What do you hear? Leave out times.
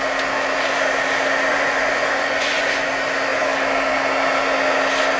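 Handheld heat gun running steadily.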